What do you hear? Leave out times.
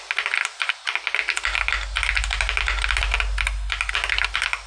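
Continuous fast typing on a Wuque Studio Mammoth 75 gasket-mounted mechanical keyboard: Wuque Onion switches (PC top housing, nylon bottom housing, POM stem) on a polycarbonate plate, under GMK doubleshot ABS keycaps.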